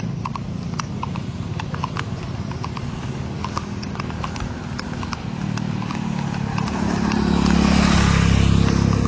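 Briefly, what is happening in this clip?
A mare's hooves clip-clopping, a steady run of sharp clicks.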